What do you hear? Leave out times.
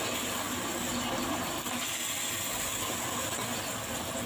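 Spiced broth simmering in a wok.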